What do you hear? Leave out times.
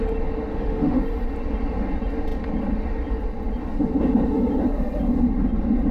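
Electric commuter train running, heard from inside the front car.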